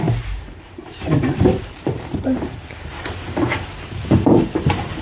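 A plastic bag rustling and crinkling, with irregular handling knocks against a cardboard box, as a wrapped item is pulled out of the box.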